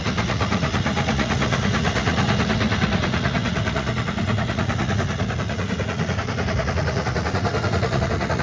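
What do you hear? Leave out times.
Narrow-gauge steam tank locomotive working, its exhaust beating in a rapid, even rhythm.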